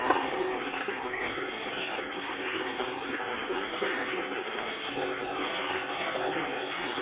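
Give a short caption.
Steady rushing hiss of aquarium water and air bubbles, with faint indistinct voices in the background.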